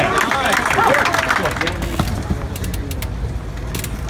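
Tennis stadium crowd reacting after a point: scattered clapping and spectators' voices for about two seconds, then dying down to a low murmur with a few light taps.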